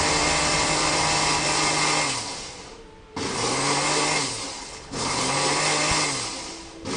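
Philips mixer grinder with a steel jar running steadily, then switched off about two seconds in. It is then pulsed on and off three more times, its motor pitch rising as it spins up and falling as it coasts down after each burst.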